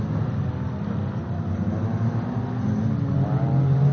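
Engines of autocross stock cars racing on a dirt track, a steady drone, with an engine note climbing near the end as a car accelerates.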